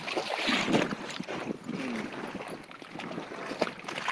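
Water running and splashing, a steady rushing noise broken by scattered small clicks.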